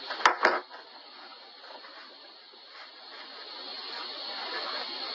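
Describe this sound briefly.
Lo-fi audio recording of a small, quiet room with a steady hiss.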